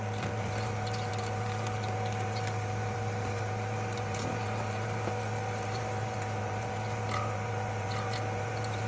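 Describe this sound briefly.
Stump grinder running steadily under load with a constant deep hum as its cutter wheel grinds a small tree stump.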